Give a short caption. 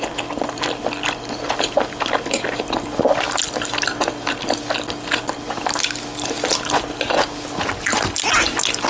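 Close-miked chewing of chewy wide Chinese glass noodles in spicy sauce, with many short, sharp wet mouth clicks and smacks. A steady faint hum runs underneath.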